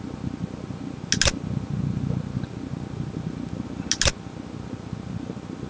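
Two sharp computer mouse clicks, a little under three seconds apart, over a faint low room hum.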